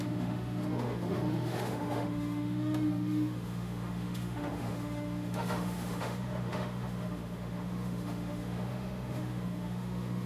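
Komatsu PC200 excavator's diesel engine running steadily under load as the machine digs and lifts a bucket of soil. A higher tone in the engine note drops away about three and a half seconds in, and there are a few short knocks.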